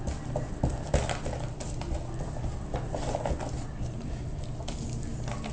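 Hands patting and rubbing dry rub into a raw rack of baby back ribs on paper: soft, irregular pats and taps on the meat, over a low steady room hum.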